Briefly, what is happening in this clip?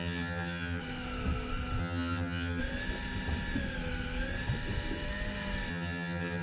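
Electric fishing reel winding line in under heavy load, a steady motor whine whose pitch sags and recovers as a hooked fish pulls against it on the bent rod.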